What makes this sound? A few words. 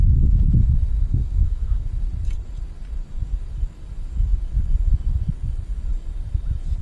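bow shot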